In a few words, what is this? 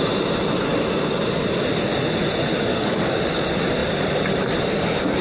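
ambient noise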